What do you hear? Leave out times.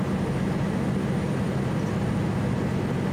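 Cabin sound of a V/Line VLocity diesel multiple unit running at speed: a steady underfloor diesel engine drone mixed with wheel and rail noise, even throughout.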